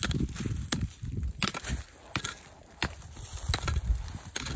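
Hand hoe chopping into very hard, dry soil. About eight sharp strikes come at an even pace, a little faster than one a second, each with a dull thud of earth.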